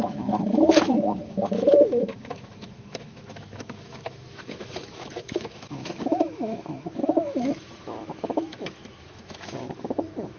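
Domestic pigeons cooing in a loft: a loud bout of low, rolling coos at the start, then quieter bouts of coos in the second half.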